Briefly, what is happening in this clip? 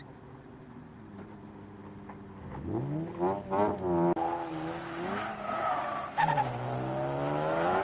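A drift car's engine revving up and down hard through a drift, with the tyres squealing as it slides.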